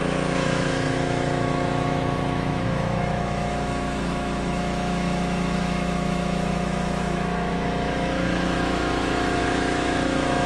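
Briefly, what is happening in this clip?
Small 212cc gas engine of a pressure washer running steadily under load, with the high-pressure spray of a 16-inch stainless steel surface cleaner hissing on a concrete driveway.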